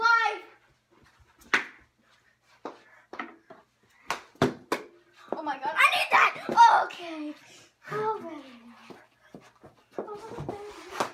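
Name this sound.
children shouting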